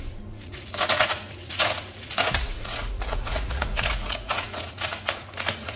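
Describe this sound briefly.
Coarse salt being sprinkled over focaccia dough topped with tomatoes and oil: a run of quick, irregular crackling clicks.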